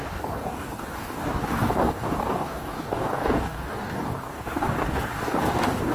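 Motorbike engine running while riding, with wind buffeting the microphone; the sound swells a few times.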